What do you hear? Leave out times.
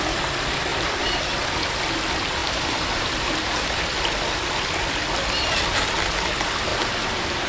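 Steady rushing of running water, like a stream or small waterfall.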